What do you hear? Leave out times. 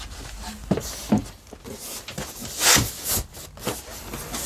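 Irregular knocks and thumps with some rustling as the dinette bench's seat board and upholstered cushions are handled and set back in place.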